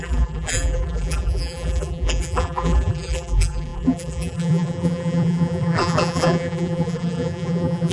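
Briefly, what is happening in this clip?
A metal fork clinking and scraping against a ceramic bowl in scattered sharp clicks.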